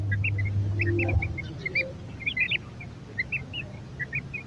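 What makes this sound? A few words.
chick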